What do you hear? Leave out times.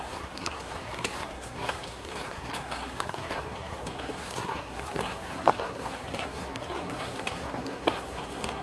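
Footsteps walking along a dirt forest trail strewn with dry leaves, a steady run of faint crackles with a few sharper clicks.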